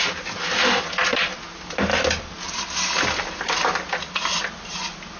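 Shredded white cabbage rustling and crackling as handfuls are scooped by hand and dropped into a plastic mixing bowl, with a few light knocks against the bowl.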